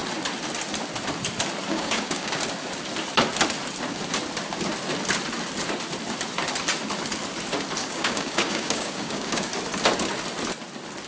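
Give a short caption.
Hail and rain falling on a car and the ground around it: a dense, steady patter full of sharp ticks.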